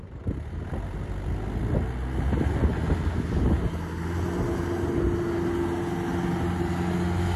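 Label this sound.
tractor engine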